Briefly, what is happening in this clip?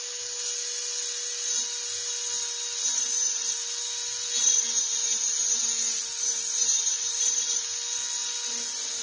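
Irregular scraping of a tool at work on metal, over a steady high hum.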